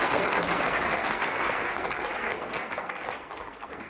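Audience applauding, the clapping gradually thinning out toward the end.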